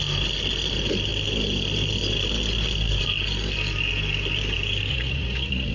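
Diesel engine of a Kubota track machine running steadily at low revs, under a steady high-pitched buzz. There is a single sharp click about a second in.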